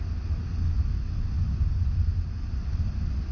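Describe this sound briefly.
Steady low rumble of an airliner cabin as the jet taxis on the ground.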